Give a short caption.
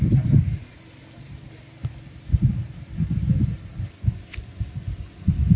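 Wind buffeting the microphone in uneven low rumbling gusts.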